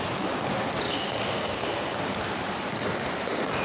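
Basketball being dribbled on a court, the bounces as short sharp knocks over a steady hall noise. Brief high squeaks, most likely sneakers on the court, come about a second in and again near the end.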